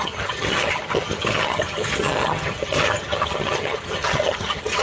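Hands sloshing and rubbing cut taro stalks in water in a metal pail: irregular splashing with sharp slaps of water.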